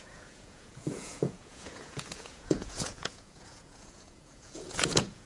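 A few faint rustles and small knocks from sheets of paper being picked up and handled at a desk, the loudest near the end.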